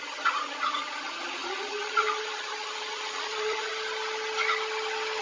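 Small electric motor whining steadily; its pitch glides up about half a second in and then holds. A few short, faint chirps sound over it.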